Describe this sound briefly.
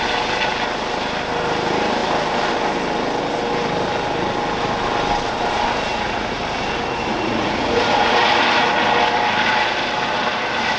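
Airbus H135 helicopter hovering low and settling to land: steady rotor noise with a high, even turbine and fenestron tail-rotor whine, swelling slightly now and then.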